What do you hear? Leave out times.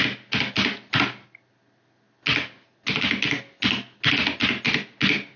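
Typing on a computer keyboard: three runs of quick keystrokes separated by pauses, with a couple of single key presses in between.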